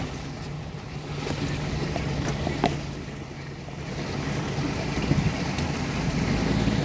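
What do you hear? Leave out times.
Toyota Land Cruiser 100's engine running at low revs as the truck crawls over rocks, heard from inside the cab.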